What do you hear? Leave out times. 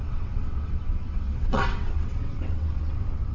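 Steady low engine rumble heard from inside a pickup's cab.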